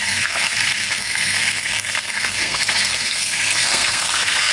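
Pieces of marinated pork sizzling in hot oil in a frying pan, a steady hiss as they brown.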